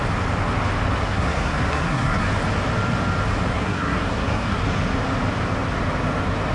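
Cargo ship's diesel engine running with a steady low rumble.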